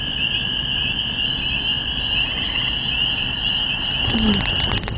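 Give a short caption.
A dense, steady frog chorus of high trilling calls, with a weaker, lower-pitched chorus underneath.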